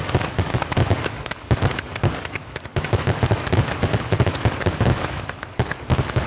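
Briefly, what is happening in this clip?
Daytime aerial fireworks salutes bursting in a rapid, continuous barrage.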